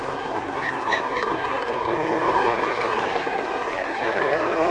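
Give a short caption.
Propeller engine of an aerobatic display plane droning overhead, its pitch shifting slightly as it manoeuvres.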